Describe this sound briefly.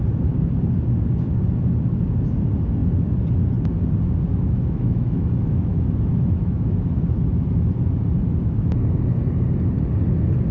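Steady low rumble of an Airbus A350 airliner heard from inside the cabin: engine and airflow noise holding at an even level.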